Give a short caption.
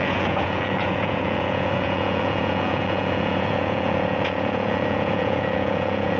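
Komatsu PC200 excavator's diesel engine running under load as the machine tracks up the ramps onto a self-loader truck.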